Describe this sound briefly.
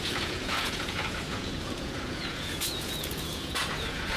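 A few scattered sharp clicks and light knocks.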